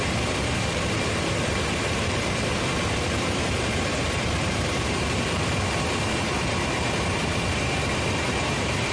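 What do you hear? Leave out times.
Helicopter engine and rotor noise heard from inside the cabin in flight: a loud, steady roar with a faint high whine over it.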